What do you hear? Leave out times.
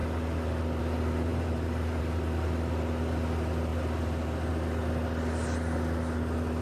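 Ultraflight Samba XXL light aircraft's piston engine and propeller running at a steady cruise power, heard as a loud, even drone from inside the cockpit.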